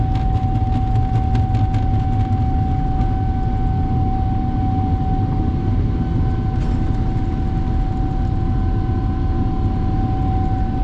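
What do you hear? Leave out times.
Jet airliner cabin noise: a steady low rumble of engines and rushing air with a constant hum on top.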